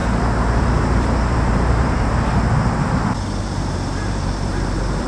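Steady outdoor background noise: a low rumble and hiss with a few constant high, thin tones over it. The background shifts abruptly about three and a half seconds in, getting a little quieter and thinner.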